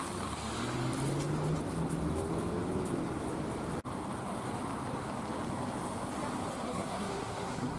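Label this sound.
siren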